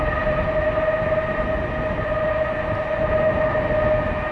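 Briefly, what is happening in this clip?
Lockheed C-5A Galaxy's four General Electric TF39 turbofans screaming as the aircraft moves away on the ground: a loud, steady high whine with overtones over a low rumble, slowly fading and dropping slightly in pitch.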